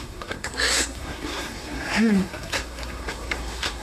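Close-up eating sounds of a person chewing soft beef and rice porridge with her mouth closed: small wet mouth clicks throughout, a short rushing noise about a second in, and a brief hummed 'mm' about two seconds in, the loudest sound.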